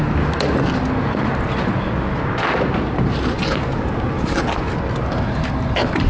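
Scattered knocks and scuffs of footsteps and handling at an enclosed trailer's door, over a steady low rumble.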